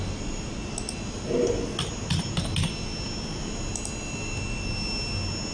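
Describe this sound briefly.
Computer keyboard typing in irregular runs of keystrokes as login details are entered.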